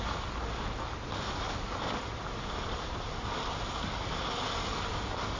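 Tarp fabric rustling faintly as it is lifted, shaken out and draped over a hammock ridgeline, with one brief sharp sound about two seconds in.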